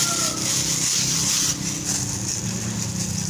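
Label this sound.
cow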